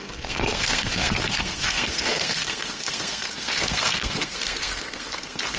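Dry grass crackling and rustling as someone climbs through it on a rocky slope, with steps on grass and rock: an irregular run of many short, sharp crackles.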